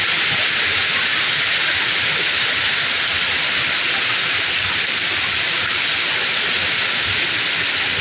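Steady rush of falling water from a small jungle waterfall and its stream.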